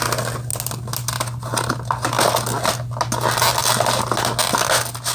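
Small plastic craft beads rattling and clicking inside a round plastic compartment case as it is handled and tilted, with scattered sharp clicks and plastic creaks.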